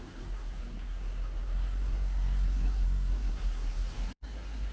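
Wind buffeting the microphone over a steady rush of falling water and spray, swelling to its loudest about three seconds in. The sound cuts out for a split second near the end.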